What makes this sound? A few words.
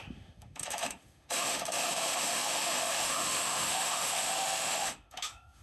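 power ratchet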